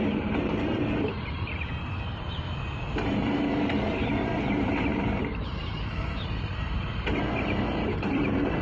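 1:12-scale RC hydraulic excavator's electric pump motor humming steadily as the long boom and arm are worked. The hum breaks off twice, about one and five seconds in, and each time returns after a second or two.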